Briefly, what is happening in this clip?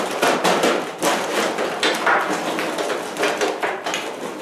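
Ridged charcoal briquettes poured from a paper bag into a metal chimney starter: a continuous clatter of briquettes hitting the steel and each other.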